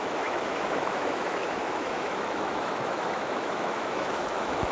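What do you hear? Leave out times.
River water rushing steadily through a shallow, rocky riffle.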